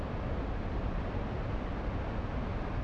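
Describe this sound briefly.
Waterfall: a steady, unbroken rush of falling water, heaviest in the low end.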